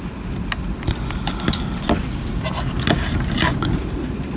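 A scattering of short, sharp clicks and taps, about six or seven, from a craft knife's tip and fingers working on a small plasticard model building as it is pressed and turned in the hands.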